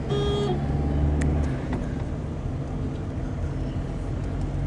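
Steady engine and road rumble inside a moving car's cabin, with one short car-horn toot about half a second in. The engine note swells briefly over the first second or two.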